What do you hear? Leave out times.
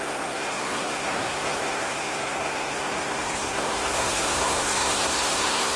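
Heavy downpour: a steady hiss of rain on roofs and street.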